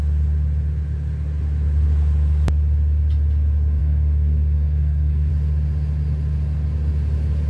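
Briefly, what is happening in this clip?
Boat engine running with a steady low drone.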